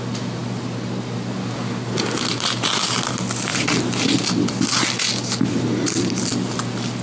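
Thin plastic bags of glitter crinkling as they are handled, a busy run of crackles starting about two seconds in and thinning out toward the end.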